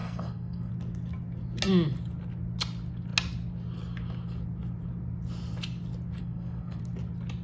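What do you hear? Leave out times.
Close-miked chewing and biting of buttery lobster tail meat, with scattered wet mouth clicks and smacks.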